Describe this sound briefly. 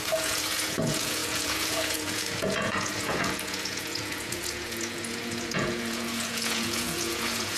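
Confit potatoes sizzling as they sauté in a very hot frying pan to brown, with frequent sharp knocks and scrapes as they are stirred.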